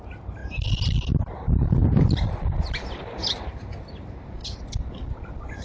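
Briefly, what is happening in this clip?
Small birds chirping.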